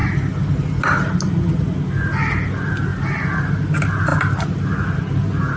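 A metal spoon clicking and scraping as vegetable masala is spooned onto a slice of bread on a sandwich-grill plate: one sharp click a little over half a second in and a few lighter ticks near the middle, over a low steady hum.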